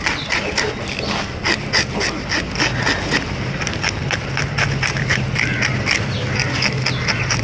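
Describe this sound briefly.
A knife scraping the scales off a freshly caught fish.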